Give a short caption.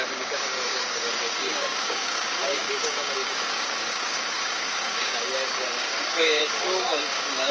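Boat engine running under people talking.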